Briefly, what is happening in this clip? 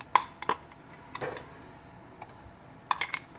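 A spoon clinking and tapping against a stainless steel bowl and the frying pan as crushed ginger, garlic and green chilli is scraped out.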